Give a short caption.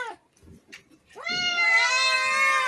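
Several kittens meowing over and over, about ten drawn-out meows that rise and fall in pitch, separated by short pauses.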